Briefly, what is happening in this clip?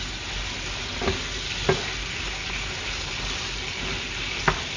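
Chicken pieces sizzling steadily in hot oil in a frying pan, with a few light knocks as a wooden spatula turns them. The sizzle is the sign that water is still cooking out of the chicken.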